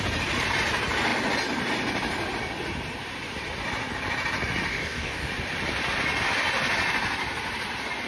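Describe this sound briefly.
Coaches of a passing express train, LHB stock, rolling by at speed: wheels clattering rhythmically over the rail joints under a steady rolling roar that swells and eases as the bogies go past.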